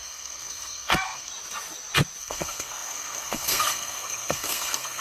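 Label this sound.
knocking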